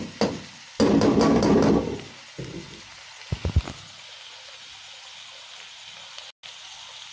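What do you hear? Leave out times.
Minced mutton (keema) sizzling in oil in a metal pot while a perforated steel spoon scrapes and knocks against the pot in quick stirring strokes.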